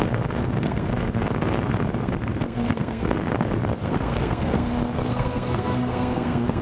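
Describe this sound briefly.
Quadcopter drone's motors and propellers buzzing steadily, with wind noise on the microphone.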